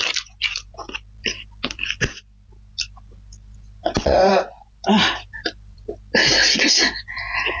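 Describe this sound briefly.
Close-up chewing and wet mouth smacks from two people eating stir-fried flat rice noodles, with sharp clicks of forks.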